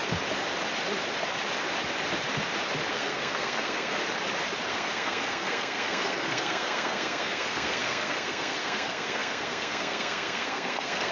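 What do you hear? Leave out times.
Steady rushing of churning water near the shore.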